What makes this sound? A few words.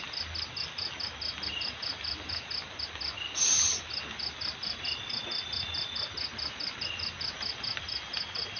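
cricket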